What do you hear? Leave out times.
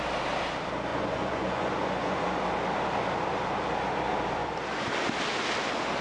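Motor yacht running at speed: a steady low engine drone under rushing water and wind noise.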